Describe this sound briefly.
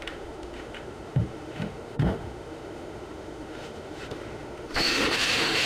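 A few light knocks.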